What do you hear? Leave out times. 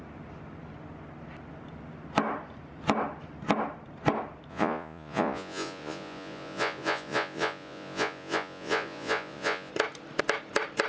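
Kitchen knife chopping on a cutting board.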